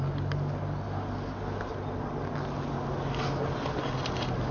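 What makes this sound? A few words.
vehicle engine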